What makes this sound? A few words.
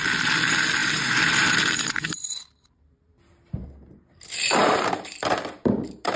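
plastic beads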